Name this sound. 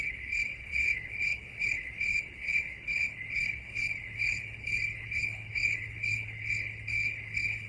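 cricket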